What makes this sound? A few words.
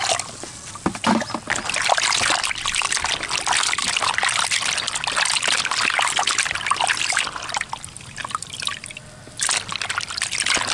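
water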